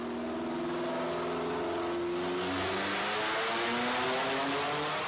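Car engine accelerating hard, its pitch climbing steadily as it grows louder, peaking about three and a half seconds in.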